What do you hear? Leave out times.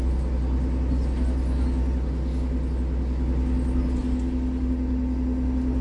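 Alexander Dennis Enviro 400 double-decker bus heard from inside while on the move: a steady low engine and road rumble, the engine note shifting a few times.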